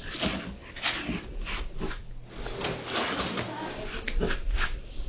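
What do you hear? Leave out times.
Plastic-gloved hands packing shredded cabbage filling into bun dough and pleating it shut.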